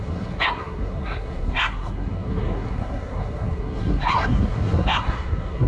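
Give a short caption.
Cavalier King Charles Spaniel yelping in sharp, high-pitched barks, about five cries each sliding down in pitch, with a faint whine before the first. She is protesting loudly out of fear of crossing the wooden-decked footbridge over the water.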